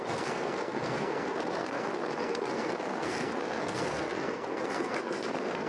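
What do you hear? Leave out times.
A starmine barrage of aerial fireworks: a dense, unbroken rumble of overlapping bursts and crackling.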